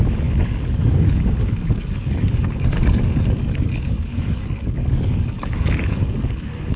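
Wind buffeting an action camera's microphone as a mountain bike rides along a trail, a loud rumbling roar, with scattered clicks and rattles from the bike over the ground.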